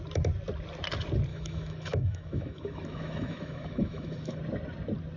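Kayak paddling: a double-bladed paddle dipping and splashing in the water, with a few sharp hits in the first half.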